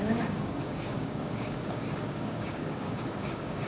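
Felt-tip marker rubbing on paper in faint, short repeated strokes as an area is colored in.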